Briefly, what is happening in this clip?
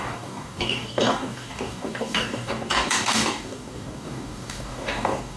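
Hard plastic building-block pieces clicking and clattering as hands fit gear wheels onto axles and snap parts together: irregular sharp clicks and knocks.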